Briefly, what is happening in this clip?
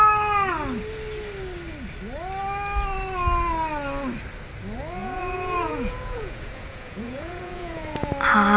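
Two tabby cats in a fight standoff, yowling.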